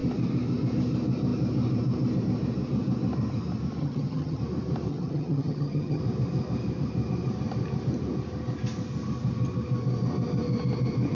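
Electric S-Bahn commuter train running along the track, heard from inside the carriage: a steady rumble of wheels on rails with a fast flutter and a faint higher whine over it.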